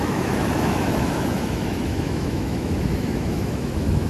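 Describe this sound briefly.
Ocean surf breaking and washing up the beach: a steady low rush of water.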